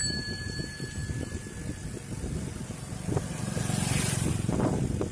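Wind buffeting the microphone of a moving bicycle, with low road rumble. A bell rings right at the start and its ring fades over about two seconds. The wind noise swells louder about three and a half seconds in.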